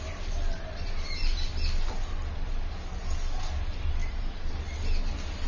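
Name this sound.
bird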